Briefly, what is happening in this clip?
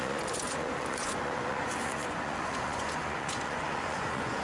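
Refrigeration condensing unit running steadily, the head pressure being held up by a condenser fan cycle control.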